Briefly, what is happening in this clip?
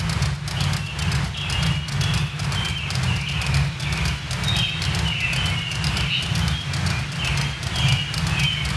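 Ceiling fan running.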